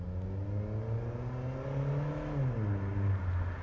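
Honda Accord's engine through an N1 cat-back exhaust with its silencer insert fitted, accelerating as the car comes closer. The pitch climbs for about two and a half seconds, then falls.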